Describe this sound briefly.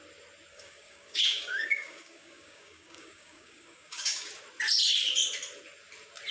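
Caged rainbow lorikeets calling: short rising and falling whistles and shrill screeches in irregular bursts.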